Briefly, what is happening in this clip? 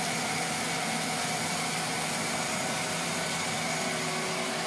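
A shop vacuum and a corded electric drill running steadily together. The drill turns a mill that cracks roasted cocoa beans, and the vacuum pulls air through the winnowing pipe to draw off the husk.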